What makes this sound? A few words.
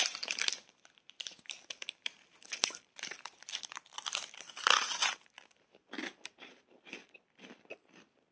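wafer bar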